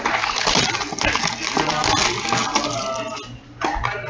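A sealed box of hockey trading cards being unwrapped and opened by hand: plastic wrap and cardboard crinkling and rustling, with many sharp crackles and clicks, then a wrapped card pack handled.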